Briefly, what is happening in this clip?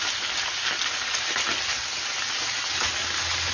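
Surf perch fillets sizzling in hot olive oil in a non-stick frying pan, a steady hiss broken by scattered sharp clicks and pops as the fillets are turned over with a silicone spatula.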